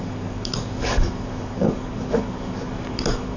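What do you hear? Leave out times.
Computer mouse clicking at a desk: scattered single clicks and quick double-clicks.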